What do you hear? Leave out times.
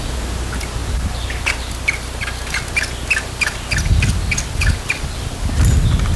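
A bird chirping.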